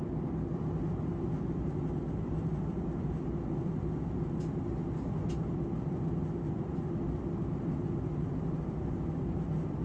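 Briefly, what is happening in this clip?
Steady cabin noise of an airliner in flight, heard from inside the cabin: engine and airflow noise with a constant low hum, unchanging throughout.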